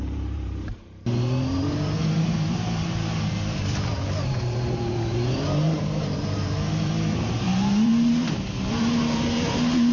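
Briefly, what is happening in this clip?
Engine of a Yamaha side-by-side UTV under way.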